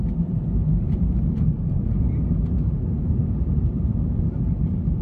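Airbus A320 cabin noise: a steady low engine rumble as the airliner rolls slowly on the ground.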